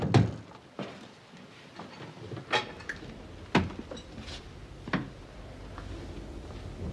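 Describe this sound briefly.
Quick steps on a hard floor.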